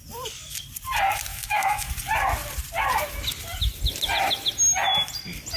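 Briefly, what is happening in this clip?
Black and tan coonhound puppies whining and yipping while they play-wrestle.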